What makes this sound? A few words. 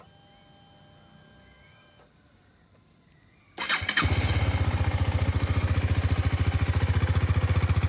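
motorcycle engine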